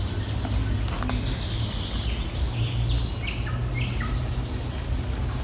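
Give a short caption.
Wild songbirds singing and calling, many short chirps and trills scattered throughout, over a low steady rumble.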